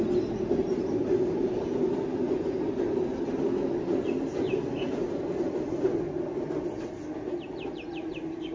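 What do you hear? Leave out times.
Double-deck Sydney Trains electric train departing a platform. A steady hum and a high tone come first.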